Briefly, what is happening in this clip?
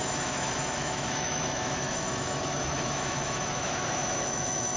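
Kia KIT-30A slant-bed CNC turning center running a short program cycle, giving a steady, quiet, smooth hum with a constant high whine over it.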